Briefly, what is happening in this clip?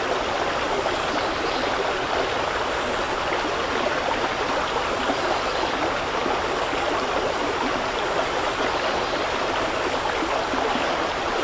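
Water of a cold spring flowing steadily, an even, unbroken babbling rush.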